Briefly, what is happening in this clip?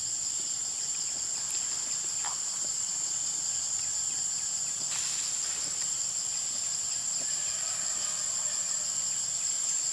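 A steady, high-pitched chorus of forest insects droning without a break, with a few faint clicks over it.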